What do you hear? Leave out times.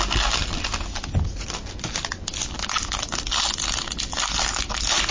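Foil baseball card pack wrappers being torn open and crinkled by hand, in repeated rustling bursts broken by short pauses.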